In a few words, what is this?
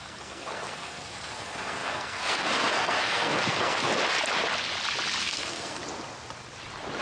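waves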